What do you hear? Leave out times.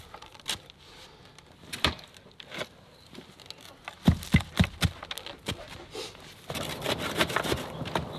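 Hand post hole diggers chopping and scraping into wet red clay: clusters of sharp thuds and clicks.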